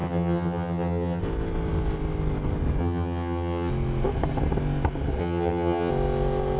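Yamaha YZF-R1's 998 cc crossplane inline-four running through a full exhaust system while the bike is ridden. The engine note falls slowly for about four seconds, then climbs again near the end.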